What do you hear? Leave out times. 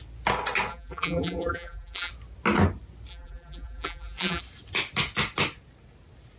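Scattered sharp clicks and taps from handling a plastic toy grapnel launcher and a small screwdriver while opening its battery compartment.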